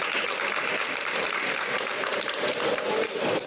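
Audience applauding: a dense, irregular patter of many hands clapping.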